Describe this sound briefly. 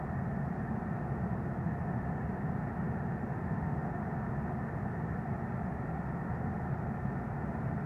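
Military jet engines running on the runway: a steady rumble with a thin high whine on top.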